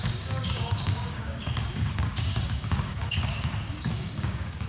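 Many basketballs being dribbled on a hardwood gym floor: a dense, irregular patter of bounces, with sneakers squeaking on the floor now and then.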